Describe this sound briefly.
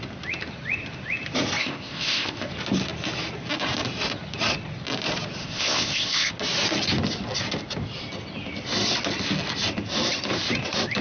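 Razor knife blade drawn through a 1-inch pink foam insulation board, an irregular scratchy crackle in many short strokes as the blade cuts along the marked line.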